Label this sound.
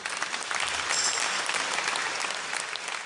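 applause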